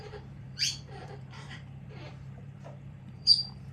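Pet parrot giving three short, high-pitched chirping calls, the loudest near the end. It is answering prompts to imitate a cat's meow.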